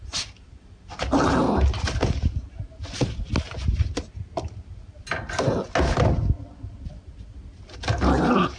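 Shiba Inu puppy making a commotion in its wire crate in four bursts, pawing and scrabbling at the bars with sharp rattles among them. It is eager to be let out.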